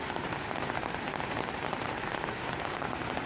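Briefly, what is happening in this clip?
Steady rain falling: an even hiss with many separate close drop hits scattered through it.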